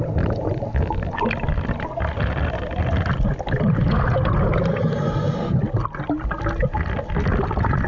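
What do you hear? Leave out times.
Scuba diver breathing on a regulator, heard through an underwater camera housing: muffled rumbling and gurgling of exhaled bubbles.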